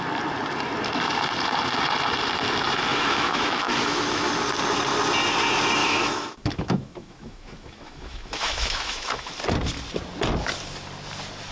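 A Volvo estate car driving up and pulling over, its engine and tyre noise rising, then cutting off abruptly about two-thirds of the way through. After that come quieter rustling and a few sharp knocks, the loudest two about a second apart near the end.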